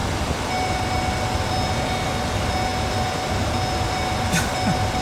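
Idling vehicle heard from inside its cabin in stop-and-go traffic: a steady low rumble, with a faint steady whine that comes in about half a second in and a brief click near the end.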